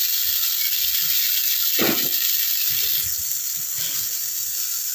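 Pork pieces sizzling in a stainless steel wok with water just added, a steady hiss that eases a little about three seconds in.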